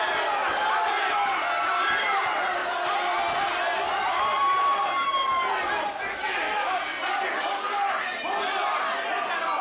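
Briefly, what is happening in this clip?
A fight crowd shouting and cheering, many voices yelling at once.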